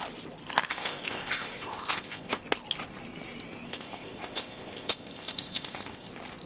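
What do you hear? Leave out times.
Close-miked chewing and crunching of fried chicken: a steady run of many short crunches and mouth sounds as the batter and meat are bitten and chewed.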